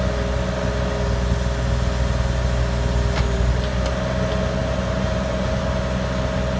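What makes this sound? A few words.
mini excavator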